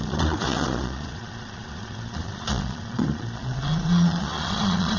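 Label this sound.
garbage truck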